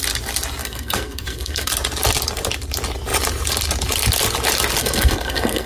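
Plastic cheese packet crinkling and rustling as it is handled and pulled open by hand, with a sharp click about a second in.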